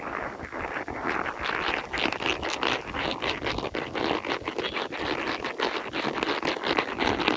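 A horse's hooves crunching on a gravel track, an irregular run of clicks and scrapes, mixed with the rubbing of a handheld recording device jolted by the horse's movement.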